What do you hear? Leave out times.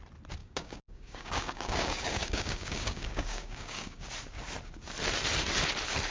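Pencil scratching on paper in short irregular strokes.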